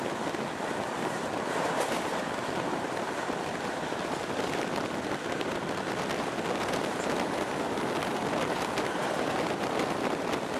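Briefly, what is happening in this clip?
Steady rush of wind and rolling noise at an open window of a moving passenger coach, with wind buffeting the microphone.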